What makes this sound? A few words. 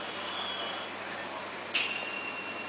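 finger cymbals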